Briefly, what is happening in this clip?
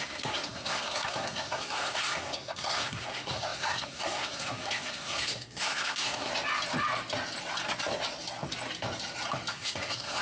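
Wooden spoon stirring a thick creamy liquid in a plastic bowl: wet sloshing with irregular clicks and scrapes of the spoon against the bowl.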